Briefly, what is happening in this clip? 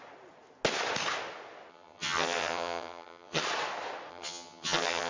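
Brightsky 'Full Force' firework firing shot after shot.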